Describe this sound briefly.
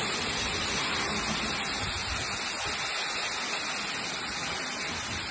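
Heavy hail falling steadily during a hailstorm, an even hiss.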